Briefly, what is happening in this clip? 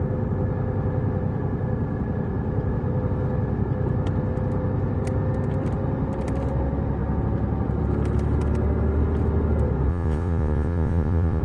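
Detroit Diesel Series 60 engine of a 2002 MCI D4000 coach, heard from inside the moving bus, its note shifting in pitch.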